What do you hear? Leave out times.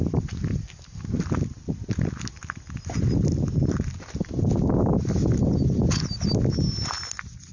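Footsteps crunching on gravel with wind buffeting the microphone in uneven gusts; the buggy's engine is not running.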